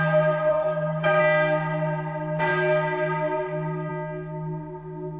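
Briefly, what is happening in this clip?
Bell 2 of the parish church of Sts. Anthony Abbot and Christina in St. Christina in Gröden, a large bronze swinging bell, ringing alone.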